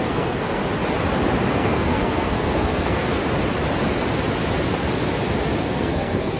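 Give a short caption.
Ocean surf washing up the beach right at the microphone.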